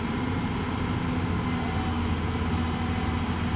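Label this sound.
excavator engine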